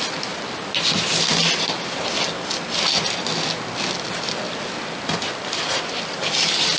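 Hands handling a satin-ribbon embroidery in its frame: rustling of ribbon and fabric with scattered light clicks and knocks, busier near the end.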